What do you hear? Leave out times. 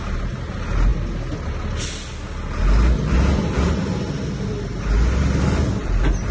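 Heavy diesel earthmoving machinery at work, most likely a bulldozer's engine, its note swelling and dropping repeatedly under changing load. Several short high-pitched bursts cut through it.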